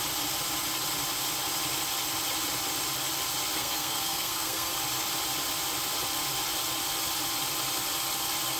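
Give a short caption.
Cordless drill motor running steadily while a Spyder Mach Blue bit cuts into oiled hard steel under light pressure.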